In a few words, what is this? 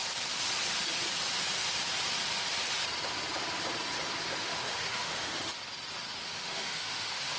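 wok sizzling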